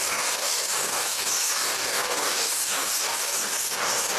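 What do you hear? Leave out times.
Gas welding torch flame hissing steadily while it singes beef hooves on a grill, its tone wavering slowly.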